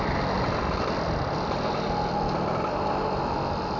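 Yamaha F1ZR's 110cc two-stroke single-cylinder engine running at a steady pace while riding, mixed with wind and road noise.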